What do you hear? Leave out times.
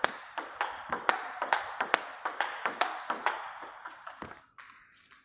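Table tennis forehand-drive rally: the ball clicking off the bats and the table in a quick, steady rhythm. The hits carry the crackle typical of a tacky Chinese rubber, here a Young Shine Blue.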